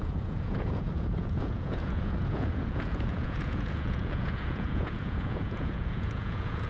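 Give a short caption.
Wind buffeting the microphone: a steady, loud low rumble with faint scattered clicks.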